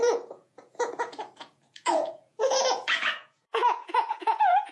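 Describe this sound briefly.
Baby laughing in repeated high-pitched bursts, broken by brief silences.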